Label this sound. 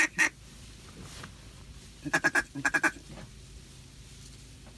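duck call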